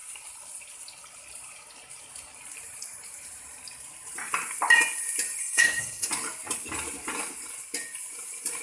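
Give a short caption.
Chopped onions sizzling in hot ghee in a metal kadai, while a metal spoon stirs and scrapes through them, clinking against the pan.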